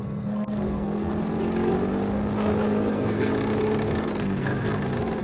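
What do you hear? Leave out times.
Motorcycle engine running under way in slow traffic, its note rising and falling with the throttle.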